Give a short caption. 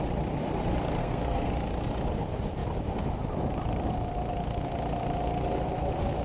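Racing go-kart's small engine running hard, heard from onboard, its pitch wavering up and down through the corners over a steady rumble.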